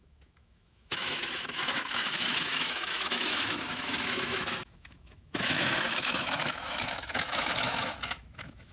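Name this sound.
snow shovel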